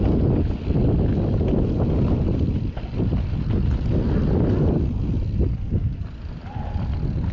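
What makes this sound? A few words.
mountain bike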